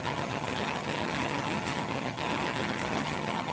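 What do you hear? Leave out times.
Small engine of a portable concrete mixer running steadily, its drum turning.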